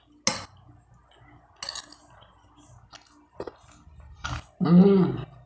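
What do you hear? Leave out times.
Close-up eating sounds: chewing and wet mouth clicks and smacks while eating chicken liver and rice by hand.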